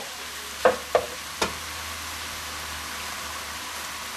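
Bacon and mushrooms sizzling steadily in a frying pan, with three quick knocks of a spatula against the pan in the first two seconds.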